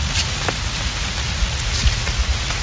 Rainfall from inside a house
rain, rainfall, raining